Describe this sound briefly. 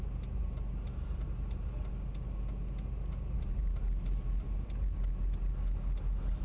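Steady low rumble of a car's engine and road noise heard from inside the cabin, with faint, evenly spaced ticks over it.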